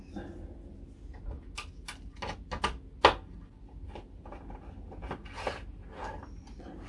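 Small hard clicks and clacks of a 1/14-scale model truck fifth-wheel coupling being handled and its kingpin-locking mechanism worked by hand, with a quick run of clicks about one and a half to three seconds in, the sharpest near the end of that run, and softer clicks later.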